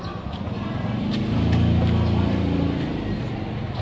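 A motor vehicle's engine passing close by, growing louder for a couple of seconds and then fading away.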